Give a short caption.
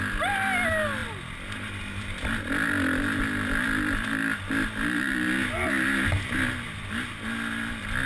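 Dirt bike engine revving up and down with the throttle as it is ridden over rocky singletrack, heard from a helmet-mounted camera.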